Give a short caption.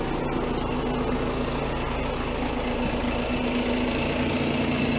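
Iveco S-Way 510 truck's six-cylinder diesel engine running at low, steady revs as the truck rolls slowly up to and alongside, growing steadily louder as it nears.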